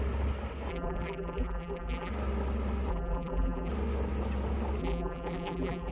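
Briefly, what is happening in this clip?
Heavy earthmoving machine's diesel engine running steadily with a deep hum.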